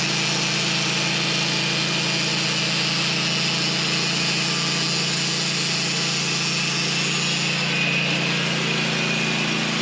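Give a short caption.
Portable sawmill's engine running steadily, with a hiss of higher noise over its hum.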